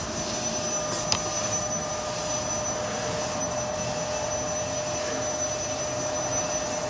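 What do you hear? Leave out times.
Powermatic wood lathe running steadily with a large log turning on it: an even motor hum with a steady tone.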